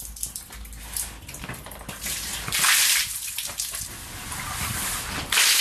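Water pooled on a pop-up canopy roof pouring off and splashing onto the ground as the canvas is pushed up with a broom, with dripping in between and two loud gushes, about two and a half and five and a half seconds in.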